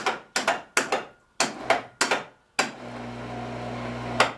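Winch lowering the motorcycle: a quick series of sharp clicks, about three a second, then a steady motor hum for about a second and a half that ends with a click.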